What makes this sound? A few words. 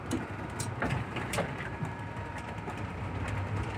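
bus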